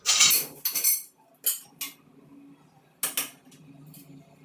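White tubular parts of a clothes-hanging stand clattering and knocking together as they are handled and fitted: a quick run of clinking knocks in the first second or so, a few single knocks, then a pair of knocks just past three seconds. A faint low hum sits underneath in the later part.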